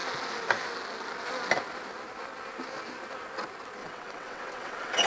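Honeybees buzzing softly around an open hive, with a few light knocks as the wooden hive cover is set down over the frames. A brief louder rush of noise comes near the end.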